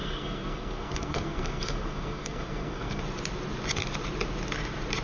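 Tarot cards being handled and moved off the deck by hand, giving a scattered series of light, sharp clicks and taps of card stock.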